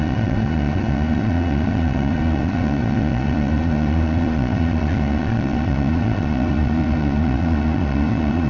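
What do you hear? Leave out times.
Boeing 737-800's CFM56-7B turbofan engines at climb power, heard inside the cabin beside the wing: a steady roar with several steady tones layered over it, the fan's buzz-saw tone.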